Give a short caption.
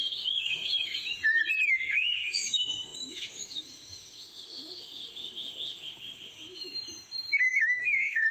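Rose-ringed parakeets calling in a run of shrill, rapid chattering screeches that come and go in bursts.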